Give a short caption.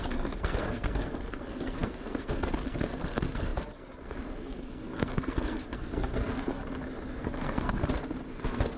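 Mountain bike rolling fast over a dirt and rock singletrack: continuous tyre noise with frequent knocks and rattles from the bike over bumps, under a steady low hum.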